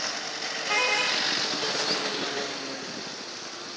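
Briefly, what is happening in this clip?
Steady road noise from a moving vehicle.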